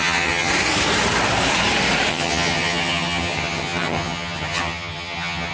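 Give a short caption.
A car passing on the rain-soaked road.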